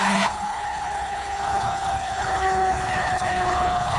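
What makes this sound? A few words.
fire truck siren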